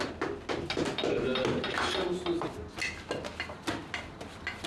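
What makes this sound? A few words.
dough handling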